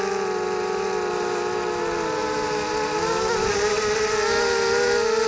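Brushless motors and propellers of a ZMR-250 FPV quadcopter whining in flight, heard from the onboard camera. Several close pitches run together, dipping a little about one and a half seconds in and climbing again a second later, over a hiss of prop wash and wind.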